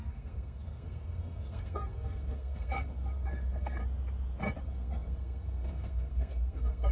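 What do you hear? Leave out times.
Metal parts or tools clanking and briefly ringing, several times, over a steady low rumble of machinery.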